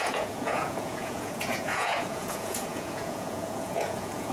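Hands handling a Baader Hyperion 8-24mm zoom eyepiece: scattered short rubs and light clicks, with the strongest ones just after the start and about two seconds in.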